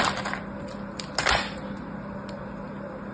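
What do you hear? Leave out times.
Thin carved soap shavings handled in a plastic tub: scattered light clicks and taps as the pieces drop and knock together, with a few longer crackling rustles as handfuls are crumbled or shuffled. A faint steady hum runs underneath.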